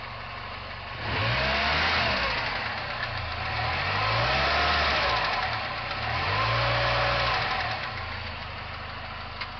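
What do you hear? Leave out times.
Pontiac Grand Am's 2.4-litre Twin Cam four-cylinder engine idling warm, with a noise that the owner cannot place and suspects is the timing chain or a rod.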